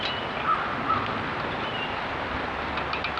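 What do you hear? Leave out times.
Small birds giving brief high call notes.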